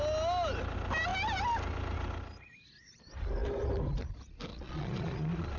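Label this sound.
tractor engine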